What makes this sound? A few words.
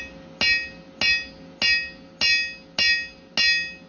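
hammer and anvil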